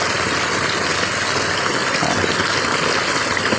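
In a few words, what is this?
running water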